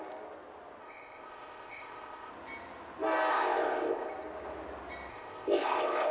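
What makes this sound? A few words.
train horn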